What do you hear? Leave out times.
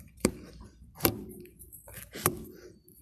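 Irregular clicks and knocks of handling noise close to the microphone, with faint voices in the background.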